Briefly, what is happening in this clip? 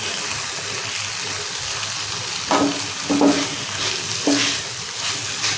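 Thick cauliflower masala sizzling steadily in a pan on the stove.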